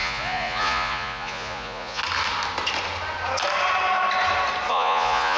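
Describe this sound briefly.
Badminton doubles rallies: rackets repeatedly striking the shuttlecock with sharp hits, and players' shoes squeaking on the court mat, with voices in between.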